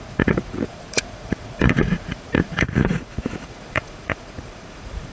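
Irregular clicks and light knocks from handling a spinning rod and reel during a retrieve, the loudest cluster about one and a half seconds in.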